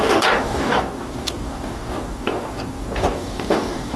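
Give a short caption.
Handling noise: a clear plastic food container and a small NanoVNA antenna analyzer clicking and knocking on a table as the device is lifted out.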